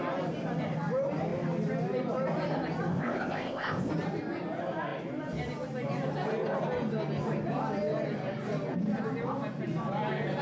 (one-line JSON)
{"title": "The Albatros pub - Berkeley", "date": "2010-11-18 18:10:00", "description": "The Albatros pub in Berkeley", "latitude": "37.87", "longitude": "-122.29", "altitude": "15", "timezone": "America/Los_Angeles"}